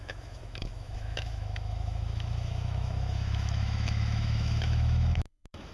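Low rumble of wind buffeting the microphone, growing louder over several seconds and cutting off suddenly near the end, with a few faint ticks over it.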